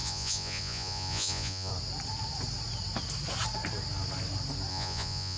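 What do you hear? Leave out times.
Steady high-pitched insect chorus, with a few sharp clicks.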